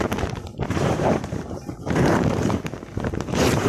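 Gift-wrapping paper being torn open and crumpled by hand, in several rustling, crinkling rushes, the biggest about two seconds in and another near the end.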